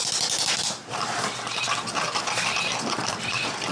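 A rapid run of light, sharp clicks for about the first second, then quieter steady background noise.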